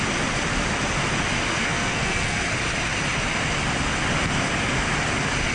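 Waterfall close by: a loud, steady rush of water falling onto rock.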